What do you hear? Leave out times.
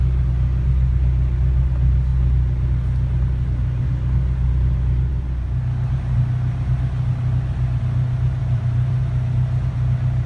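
Morgan Plus 4's four-cylinder engine idling steadily at about 1,000 rpm, heard from the driver's seat.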